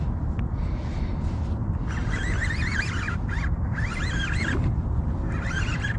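Birds calling in several bursts of fast, wavering, chattering calls from about one and a half seconds in, over a steady low rumble.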